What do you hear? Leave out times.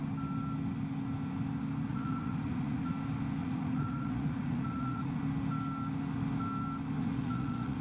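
New Holland combine harvester running steadily under load as it cuts barley, a constant engine and machinery drone.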